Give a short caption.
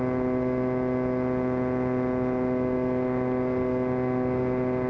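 E-flite Apprentice RC plane's brushless electric motor and propeller running steadily in flight, heard close up from a camera on board: a constant whine with many overtones that holds one pitch.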